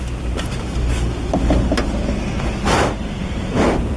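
Plastic stereo wiring-harness connectors and loose wires being handled and pushed into a car's radio slot: scattered clicks and rustles, the loudest about three seconds in, over a low steady hum.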